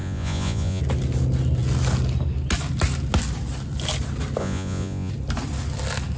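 Granular fish, blood and bone fertiliser shaken from a cardboard box onto compost in a plastic tub, a soft pouring hiss, with three short sharp clicks a little under halfway through.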